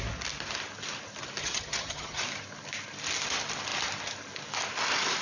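Broth boiling in a pan under a mass of dry flour noodles, giving irregular crackles and pops, with a low thump about a third of half a second in.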